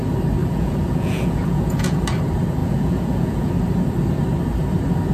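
Steady low background hum, with a few faint light clicks of small carburetor parts being handled about one and a half to two and a half seconds in.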